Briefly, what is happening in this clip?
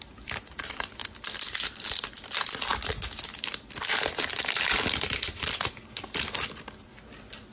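Foil wrapper of a Donruss Optic trading-card pack being torn open and crinkled in the hands.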